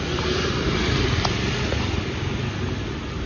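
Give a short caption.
Street traffic.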